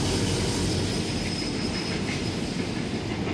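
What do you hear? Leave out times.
Freight train passing.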